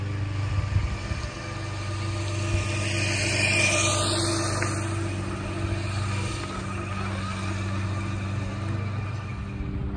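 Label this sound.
car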